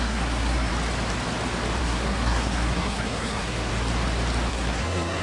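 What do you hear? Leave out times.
Steady rain-like hiss, even and unbroken.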